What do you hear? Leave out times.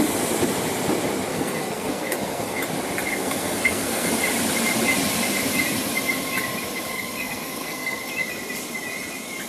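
Merseyrail PEP electric multiple unit running into the station, growing louder as it nears.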